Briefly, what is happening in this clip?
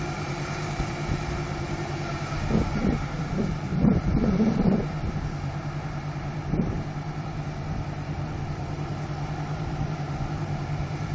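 Claas Lexion 670 combine harvester running, a steady machine hum with a held tone.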